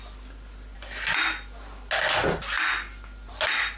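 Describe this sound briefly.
Steel parts of a horizontal milling machine's arbor setup clanking and clinking as they are handled and fitted: the arbor with its slitting saw and the cast arbor support bracket. It comes as a handful of sharp metallic knocks with quieter scrapes between them.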